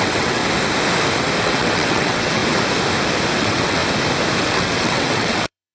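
Whitewater river rapids rushing steadily and loudly, an even churning of water with no let-up; the sound cuts off suddenly near the end into silence.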